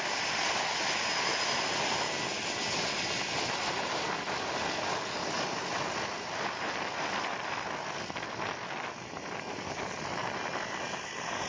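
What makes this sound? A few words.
turboprop aircraft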